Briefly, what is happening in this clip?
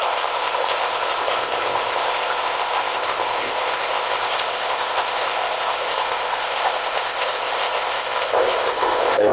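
Steady rain with thunder rolling.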